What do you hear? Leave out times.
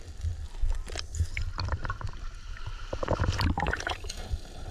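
Seawater splashing and gurgling close to the microphone, with scattered sharp splashes over a steady low rumble.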